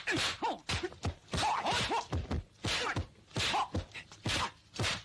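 A rapid, uneven series of thumps and whacks, about two or three a second, with short cries that rise and fall between them, as cats scuffle.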